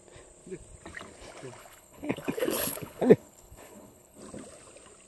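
Small fishing boat on the water: scattered knocks and bumps against the hull and water moving. A louder flurry of bumps and scrapes comes about two to three and a half seconds in.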